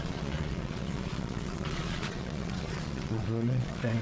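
Steady low electric hum with a fast flutter, from aquarium air pumps running.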